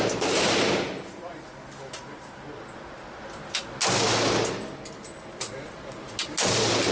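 AR-15 rifle fired in single shots: a quick pair at the start, one about three and a half seconds in, and another pair near the end, each ringing out in the echo of an indoor range. Fainter sharp cracks fall between the shots.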